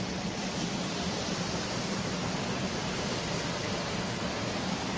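Steady rushing of a small waterfall spilling over rocks into a pool.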